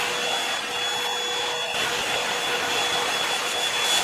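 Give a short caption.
Revlon One-Step Hair Dryer and Styler (paddle-brush model) running steadily: a loud rush of blown air with a high, steady motor whine over it, as the brush is drawn through hair.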